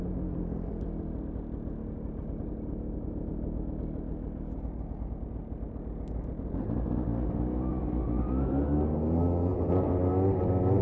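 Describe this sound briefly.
Arctic Cat Blast snowmobile's single-cylinder two-stroke engine running as the sled is ridden.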